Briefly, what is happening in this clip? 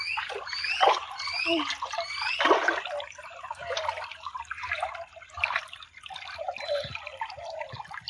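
Shallow spring water gurgling and trickling over rocks and pebbles.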